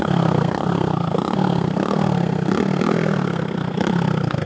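Honda Wave motorcycle's single-cylinder four-stroke engine running through a modified exhaust, blipped up repeatedly about every half second to second, each rev falling back between blips.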